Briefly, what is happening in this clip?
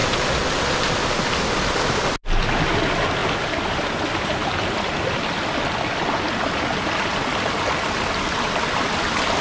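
Rocky brook rushing and splashing in a steady, even hiss of water.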